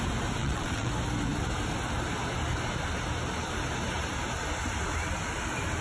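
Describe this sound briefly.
Waves breaking on a sandy beach: a steady rushing surf noise with a rumbling low end.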